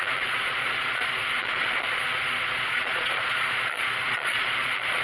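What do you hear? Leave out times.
A plastic ball knocking and clicking in an orange plastic circular ball-track cat toy as kittens bat at it: about half a dozen short sharp knocks.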